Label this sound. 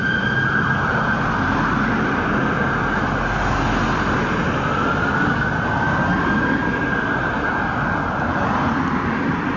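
siren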